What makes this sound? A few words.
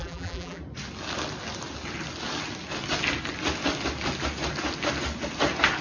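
puzzle pieces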